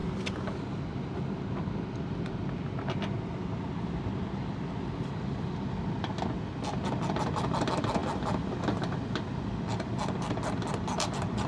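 Steady outdoor background noise. From about halfway through, a run of sharp clicks and taps grows thicker and louder toward the end: hand-tool work on a fastener at the front bumper's edge by the wheel well.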